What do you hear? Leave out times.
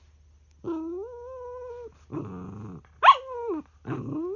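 Small white curly-coated dog throwing a frustrated tantrum: a string of short growls and whines.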